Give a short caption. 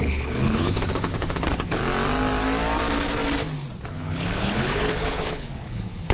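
Twin-turbo drag car at the starting line building boost, with a rising turbo whistle over a rapid crackle.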